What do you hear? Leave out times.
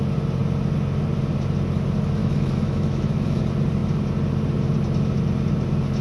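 Cabin noise inside a Northern Ireland Railways CAF Class 3000 diesel multiple unit running at speed.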